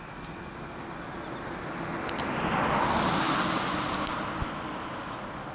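A car passes close by: its tyre and engine noise rises to a peak about three seconds in, then fades. A couple of sharp clicks come near the end.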